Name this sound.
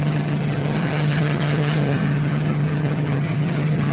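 motorcycle engine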